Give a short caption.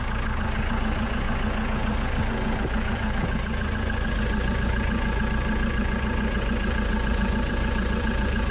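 Small inboard marine diesel engine running steadily at idle after a test start, with the freshly re-bolted starter motor having started it.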